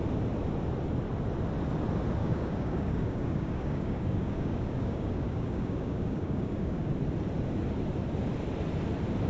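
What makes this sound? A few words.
ocean surf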